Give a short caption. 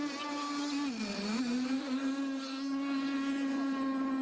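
O.S. Max 50 SX Hyper Ring two-stroke glow engine in a Seaducer mono RC boat running flat out with a steady high buzz.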